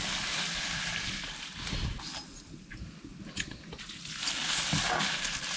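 Stinging nettle leaves being pressed down and stirred with a metal slotted ladle in a pot of steaming hot water: a steady hiss with a few clicks. A short rising squeak-like sound comes about five seconds in.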